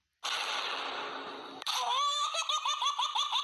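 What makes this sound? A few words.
laughter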